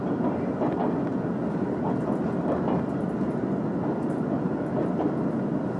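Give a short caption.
Steady rumble of a railway carriage heard from inside the car, with irregular clacks of the wheels on the rails.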